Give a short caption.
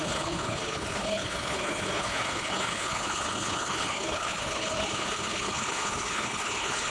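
Flatbed tow truck's engine running steadily with its hydraulics engaged while the operator works the bed controls.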